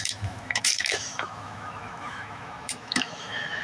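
Light handling noise: a few short rustles and clicks in the first second and a half, then a faint hush with two short ticks about three seconds in.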